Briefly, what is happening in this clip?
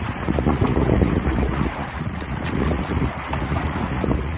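Water rushing through an opening torn in a beaver dam.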